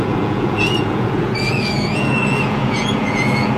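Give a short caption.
Steady hum of a running conveyor pizza oven, its belt drive and cooling fan, with short, thin, high squeaks at irregular moments from the wire-mesh conveyor belt moving over its rollers.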